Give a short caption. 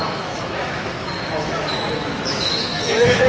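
Basketball gym ambience.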